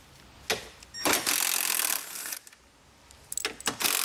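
Cordless power drill/driver running in two short bursts, each about a second long, backing out the fasteners along the top edge of a car's front fascia, with a few clicks of the tool being handled and set against the parts.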